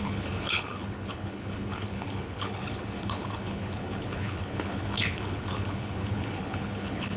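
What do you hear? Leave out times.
Close-up chewing of a chewy tapioca-starch snack (cimin cilor) with mayonnaise.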